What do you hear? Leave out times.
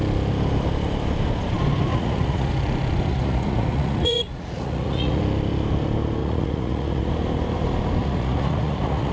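Motorcycle engine running under way, with heavy wind rumble on the microphone. The revs rise and fall several times as the bike accelerates and shifts.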